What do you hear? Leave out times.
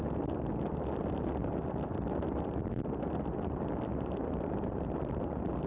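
Wind buffeting the microphone of a camera on a bicycle descending at about 55 km/h: a steady, loud rush.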